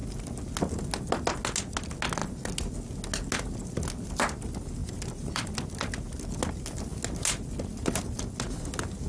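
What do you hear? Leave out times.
Wood fire burning in a fireplace: a steady low rumble of flames with frequent sharp crackles and pops from the burning logs.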